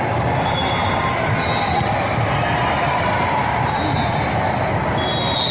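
Steady din of a large indoor sports hall during volleyball play: many voices chattering, with scattered thuds of balls bouncing on courts and a few brief high tones.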